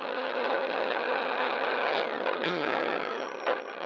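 Rally car's engine and road noise heard from inside the stripped cabin as it drives on, its engine note falling about two and a half seconds in, with a couple of clicks and a thin high whine near the end. The crew suspect a slipping clutch or a broken drive shaft.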